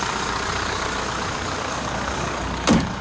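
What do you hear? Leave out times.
Mitsubishi Rosa bus's 4M51 four-cylinder diesel engine idling steadily.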